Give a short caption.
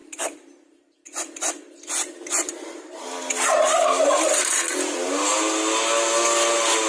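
A few light clicks and knocks.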